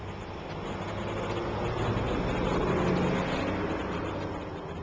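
A motor vehicle driving past: a steady noise with a low hum that swells to a peak about three seconds in and then fades.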